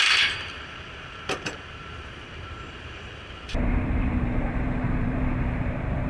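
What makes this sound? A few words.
impact wrench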